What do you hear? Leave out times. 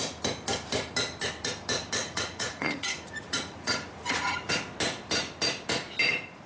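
Blacksmith's hand hammer forging lawnmower-blade steel on an anvil.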